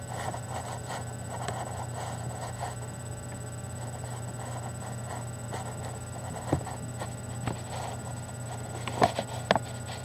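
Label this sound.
hand movements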